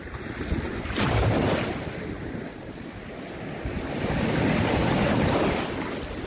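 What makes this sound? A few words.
sea waves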